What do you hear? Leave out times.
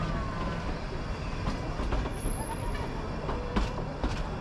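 Nilgiri Mountain Railway passenger train rolling slowly over the track.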